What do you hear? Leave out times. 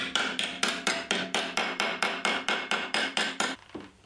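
Hammer blows on a small sheet-metal blank clamped over an MDF former, folding it over the edge into a bracket.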